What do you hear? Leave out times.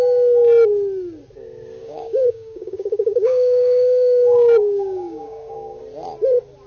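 Barbary dove (puter pelung) cooing.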